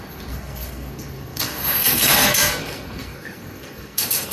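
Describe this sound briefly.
Kitchen pots and utensils being handled.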